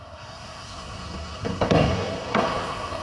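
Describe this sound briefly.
Trunk lid of a 2011 Dodge Challenger SRT8 being unlatched and opened.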